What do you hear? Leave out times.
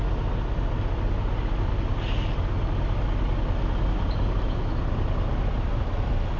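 Freightliner Cascadia semi tractor's diesel engine running at low revs, a steady rumble, as the truck slowly reverses a trailer.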